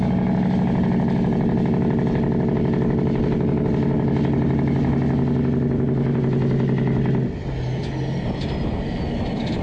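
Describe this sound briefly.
Straight-piped Cat C15 inline-six diesel in a heavy truck, running loud and steady with its pitch wandering slowly.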